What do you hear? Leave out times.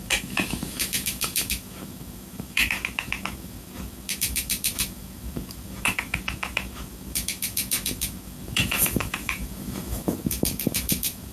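Cockatiel making short bursts of rapid clicking, about eight to ten quick clicks per burst.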